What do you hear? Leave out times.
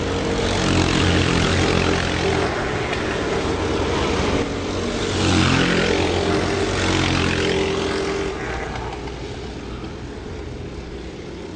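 Racing kart engines running at speed as a pack of karts passes, the sound swelling and falling as each group goes by.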